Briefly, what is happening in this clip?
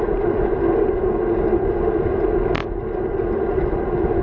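Steady, muffled rush of wind and tyre noise from a road bike rolling along an asphalt path, picked up through a handlebar-mounted camera, with a few sharp clicks now and then.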